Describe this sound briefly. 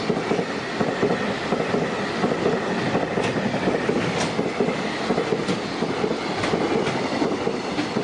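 JR Freight container train behind an EF210 electric locomotive passing over a level crossing at speed, a long, evenly repeating clickety-clack of the wagons' wheels over the rails.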